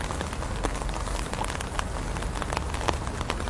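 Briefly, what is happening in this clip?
Steady rain falling, with many separate drops ticking sharply on a nearby umbrella canopy.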